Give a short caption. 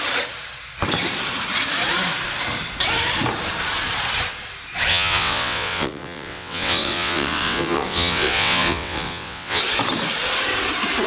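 Radio-controlled monster truck's electric motors whining in repeated bursts of throttle, the pitch rising and falling, with short pauses between bursts. Tyres and landings on the ramps add occasional knocks.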